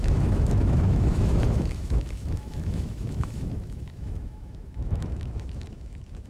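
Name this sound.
wind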